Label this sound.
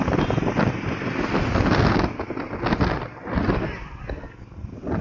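vehicle wind noise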